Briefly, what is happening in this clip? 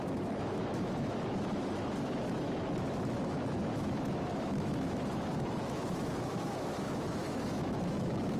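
Fireworks display at its finale: a dense, unbroken barrage of bursts that run together into one loud, continuous rumble with no gaps between bangs.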